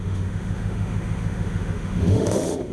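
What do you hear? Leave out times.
Nissan Titan's 5.6-litre V8 through a true-dual performance exhaust.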